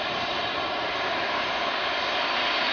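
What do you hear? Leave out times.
Boeing 737-300 freighter's CFM56-3 turbofans running as it rolls off the runway after landing.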